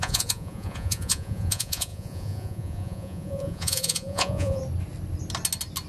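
3/8-inch drive socket ratchet clicking in short runs of quick clicks, about five runs, the busiest about three and a half seconds in, as it turns a transmission drain bolt back in.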